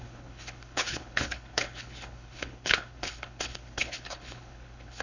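A deck of tarot cards shuffled by hand: after about a second, an irregular run of sharp card snaps, two or three a second.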